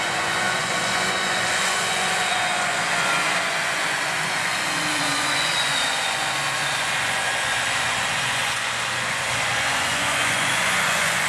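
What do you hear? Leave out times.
Claas Jaguar 980 forage harvester running under load while chopping maize.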